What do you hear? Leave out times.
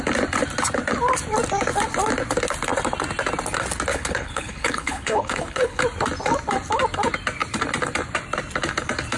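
Backyard chickens feeding: rapid, irregular clicking of beaks pecking feed from a plastic feeder dish.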